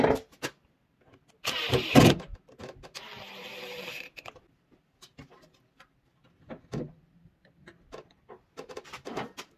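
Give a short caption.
Cordless drill-driver running in short bursts, driving small screws through a brass butt hinge into the wooden edge of a door, with light clicks and taps of the screws and hinge being handled in between.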